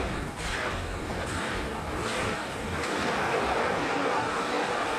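Wooden passenger carriages of a heritage train rolling slowly past, their wheels knocking over the rail joints three times in the first couple of seconds, then settling into a steady rolling rumble.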